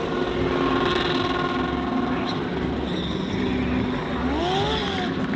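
GT3 race car engines running and revving, several engine notes at once, one sweeping up in pitch and back down about four and a half seconds in.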